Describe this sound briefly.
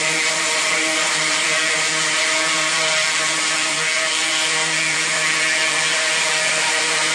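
Ultra-high-pressure water jet at about 1000 bar stripping paint from steel paint-booth gratings: a loud, steady hiss of the jet over the steady drone of the high-pressure pump unit.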